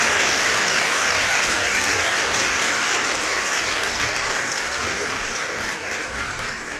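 Crowd applause: dense, many-handed clapping that gradually fades toward the end.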